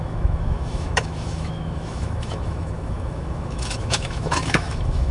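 A steel pry bar working a large boulder loose from packed dirt: a few short clinks and scrapes of metal on rock, bunched together near the end, over a low steady rumble.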